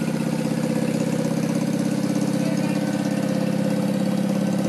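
John Deere garden tractor engine running at a steady speed as the tractor drives along, with a fast, even pulse.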